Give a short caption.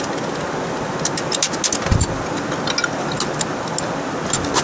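Metal parts clinking and clicking as they are handled at a bench vise.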